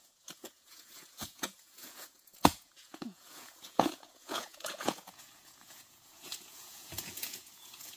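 Digging tool striking and scraping into forest soil around a bamboo shoot: irregular knocks, the loudest about two and a half seconds in, with rustling of leaves and undergrowth between the strikes.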